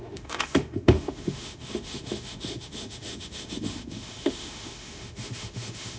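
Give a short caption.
Handheld Cricut heat press set down and slid across cotton fabric on a work mat.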